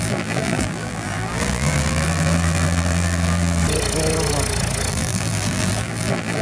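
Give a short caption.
Mahindra 475 DI tractor's four-cylinder diesel engine working hard under the load of a full trailer.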